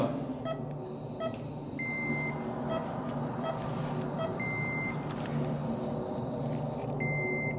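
Operating-room patient monitor beeping: short beeps come a little faster than one a second, and a longer, steadier beep sounds three times, over a low hum.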